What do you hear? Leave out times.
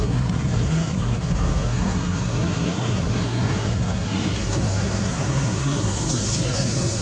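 Steady roadside traffic noise: a Hino dump truck's diesel engine running close by, along with passing motorcycles and cars.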